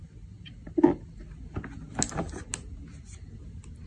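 A cardboard headset box being handled and turned over in the hands: a few short knocks and scrapes against the box, the loudest about half a second in.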